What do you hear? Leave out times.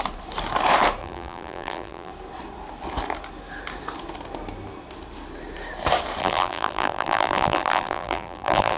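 Paper and cardboard board-game contents being handled and unpacked: two spells of rustling and crinkling.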